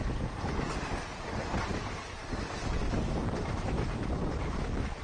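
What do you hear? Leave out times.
Indian Railways passenger coaches of an express train rolling past close by, their wheels clattering over the rail joints in a dense, continuous clickety-clack.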